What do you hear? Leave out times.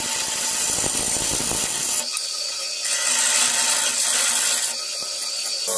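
Vertical band saw running, its blade cutting through thin steel sheet.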